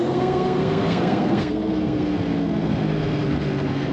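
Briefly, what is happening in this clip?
Sport bike engine under way.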